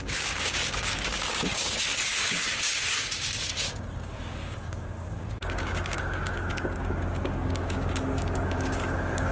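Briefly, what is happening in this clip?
Aluminium foil crackling.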